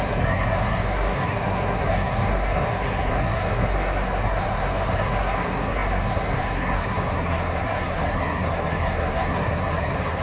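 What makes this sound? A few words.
truck engine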